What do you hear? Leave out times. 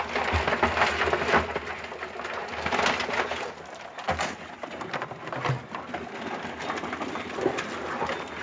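Live crabs scrabbling in a plastic bucket: a dense crackle of legs and shells clicking and scraping against one another and the bucket walls.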